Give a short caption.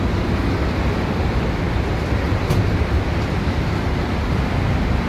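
Steady city road traffic noise: a continuous rumble of vehicles on the roads and flyover below.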